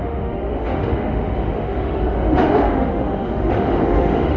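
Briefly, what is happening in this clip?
An R160 New York City Subway train running on the tracks.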